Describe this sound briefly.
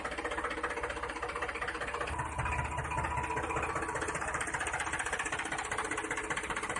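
An engine idling steadily with a rapid knocking clatter.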